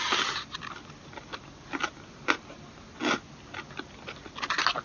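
Close-miked eating sounds: a crunchy bite right at the start, then faint, scattered chewing crunches.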